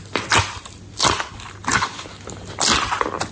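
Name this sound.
slime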